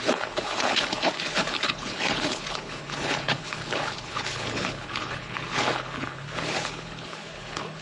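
Hiking footsteps crunching irregularly through dry grass and over rocky ground.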